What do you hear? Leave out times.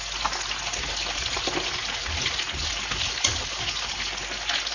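Food deep-frying in hot oil: a steady, dense sizzle with scattered small pops and crackles.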